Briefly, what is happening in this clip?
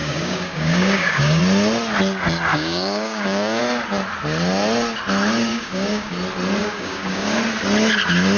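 A custom BMW E46 sedan doing donuts: engine revving and tyres squealing as the car slides.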